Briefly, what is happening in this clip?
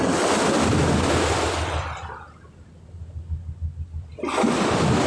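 Sea waves washing onto the shore in surges.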